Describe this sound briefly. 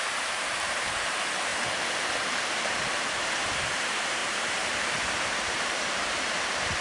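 Steady rushing of running water.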